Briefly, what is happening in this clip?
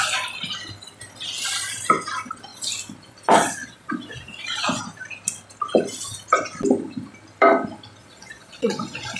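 Dark soy-sauce gravy with beef bubbling and simmering in a non-stick pan.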